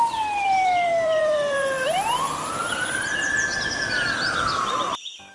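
Fire engine siren wailing: a slow falling tone that sweeps back up about two seconds in, holds, and starts to fall again. It cuts off suddenly near the end.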